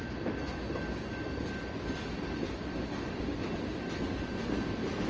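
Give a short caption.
Norfolk Southern freight train of tank cars, covered hoppers and boxcars rolling steadily past: a continuous rumble of wheels on rail, with clicking as the wheels cross rail joints.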